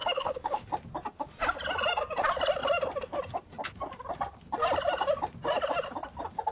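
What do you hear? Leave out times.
Gulls calling over the wash of surf.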